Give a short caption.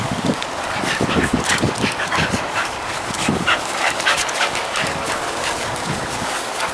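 Australian Cattle Dog and Norwegian Elkhound playing together.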